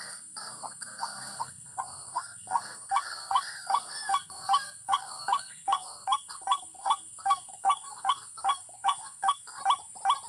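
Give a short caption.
A rail calling.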